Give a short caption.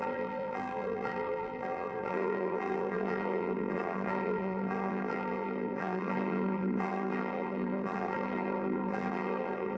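Steel church bells, cast by Böhler in Kapfenberg in 1922, starting to ring.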